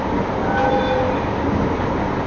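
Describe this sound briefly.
JR Hokkaido 733 series electric multiple unit running along the line, heard aboard: a steady rumble of wheels and track.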